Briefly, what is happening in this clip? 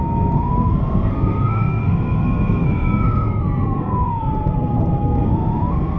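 RC model aircraft's motor whining.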